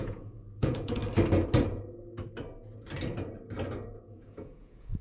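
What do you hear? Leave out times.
Dishwasher being unloaded: irregular clinks, knocks and clatter of crockery, glasses and plastic containers against each other and the wire racks, with a few dull thunks like cupboard doors or drawers.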